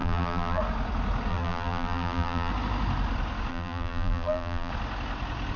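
Ford Super Duty dually pickup's engine running at idle, a steady low rumble.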